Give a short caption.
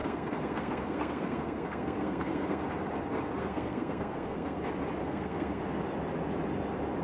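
A train running on the tracks through the yard: steady wheel-on-rail noise.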